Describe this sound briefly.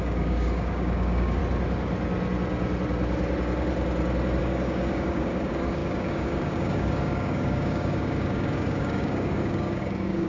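Mercedes-Benz O405 GN2 articulated bus engine running under way, heard from inside the bus. The engine note shifts several times as the bus drives, with a steady low rumble throughout.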